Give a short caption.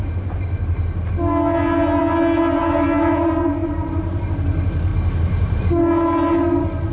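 Freight train's lead diesel locomotive sounding a Nathan M3 three-chime air horn in the grade-crossing pattern: two long blasts, a short one and a long one. The horn is badly in need of re-voicing.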